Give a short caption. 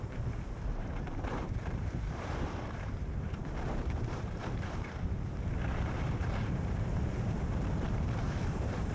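Wind buffeting the microphone of a camera carried by a skier going downhill, with the rasp of ski edges scraping over packed snow through the turns.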